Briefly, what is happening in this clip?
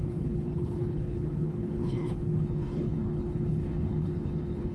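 Jet airliner cabin noise while taxiing: a steady engine drone and rumble heard from inside the cabin, even in level with no power change.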